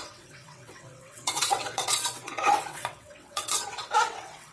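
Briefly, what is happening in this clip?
Metal ladle scraping and clinking against the inside of a metal pressure cooker pot while stirring chunks of raw papaya and soaked chana dal.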